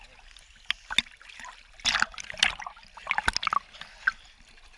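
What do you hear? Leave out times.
Dogs swimming and wading through shallow sea water.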